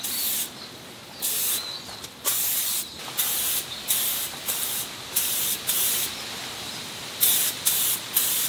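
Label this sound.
spray gun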